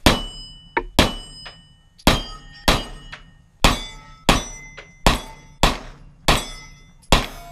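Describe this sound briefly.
A shot timer's short start beep.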